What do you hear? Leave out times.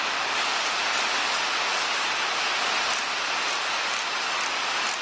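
Heavy rain coming down outside, a loud, steady hiss.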